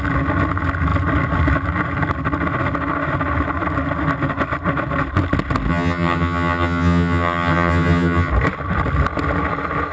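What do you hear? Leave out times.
Water ski cutting across a lake, heard from a camera on the ski's tip: heavy wind rumble on the microphone and spray splashing and hissing, with sharp water hits. Over this the towboat's engine whines.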